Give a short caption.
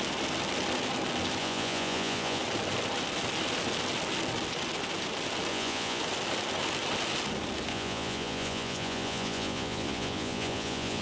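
Monsoon downpour on a car's roof and windshield, heard inside the moving car: a steady heavy rush of rain over the engine and wet tyres.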